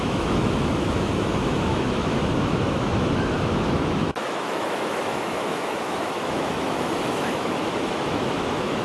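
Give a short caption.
Ocean surf: a steady rush of breaking waves and whitewater.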